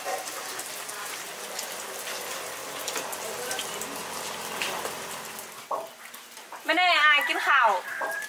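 Steady patter of rain that stops abruptly about five seconds in. Then, about six and a half seconds in, a loud drawn-out call of about a second, wavering at first and falling away at the end.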